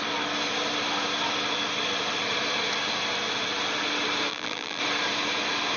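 A steady hum with a few constant tones over a background hiss, unchanging throughout, like a machine running.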